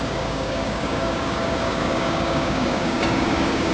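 Steady background hum and hiss with a faint steady tone, growing slightly louder toward the end; no sudden sounds.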